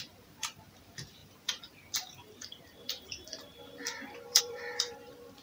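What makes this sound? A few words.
chewing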